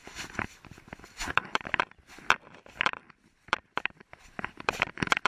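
Irregular scraping, rustling and knocking of a GoPro camera strapped to a moving dog: the housing and mount rub and knock against the dog's coat and harness as it walks.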